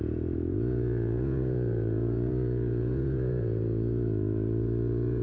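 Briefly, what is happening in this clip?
Pit bike engine running as the bike is ridden along sand.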